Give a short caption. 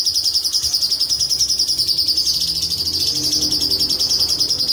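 Cucak cungkok leafbird singing a long, fast rolling trill on one high pitch. It starts suddenly just after the opening and keeps an even, rapid pulse.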